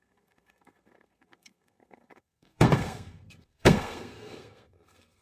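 A few faint clicks, then two loud sudden thumps about a second apart, each dying away over most of a second.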